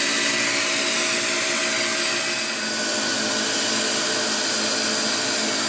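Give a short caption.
Haas TM-1 CNC mill running its spindle and milling Delrin with an end mill: a steady whine of several tones over a hiss of cutting.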